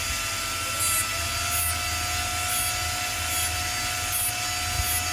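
A jeweller's rotary handpiece running with a steady high whine that rises in pitch about half a second in as the motor speeds up. Its small bur cuts into a gold bracelet in short scratchy strokes.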